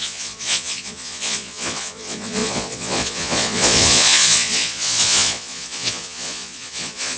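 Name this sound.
rustling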